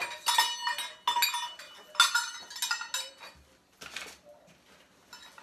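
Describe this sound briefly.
Metal measuring cups on a ring clinking and rattling against each other as they are handled, in a run of irregular, ringing clinks.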